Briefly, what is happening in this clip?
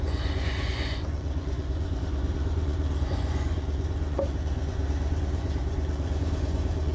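Compact TYM tractor's diesel engine running steadily at idle, with a few light knocks.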